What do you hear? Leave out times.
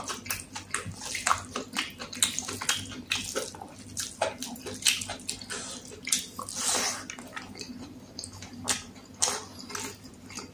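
Close-miked chewing of chicken biryani: a steady run of irregular wet smacks and short clicks of the mouth and teeth.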